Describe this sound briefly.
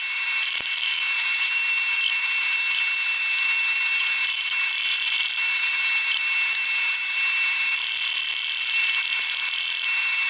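Electric heat gun running with a steady high whine, preheating a cracked cast-iron Kubota D1105 diesel cylinder head.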